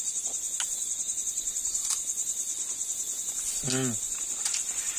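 Crickets chirring in a steady high trill through the night. A few faint clicks sound through it, and a person gives a short hum about four seconds in.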